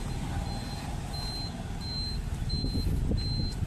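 A thin, high-pitched beep repeating about every half second over a steady low rumble, with a few dull thumps about three seconds in.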